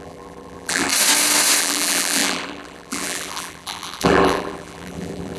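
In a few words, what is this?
welder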